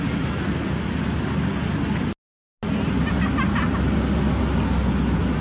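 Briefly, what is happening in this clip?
Steady outdoor background noise.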